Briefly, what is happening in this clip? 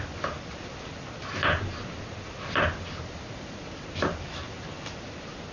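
Kitchen knife cutting raw potatoes into strips on a wooden cutting board: about six separate knocks of the blade on the board, irregularly spaced, three of them louder than the others.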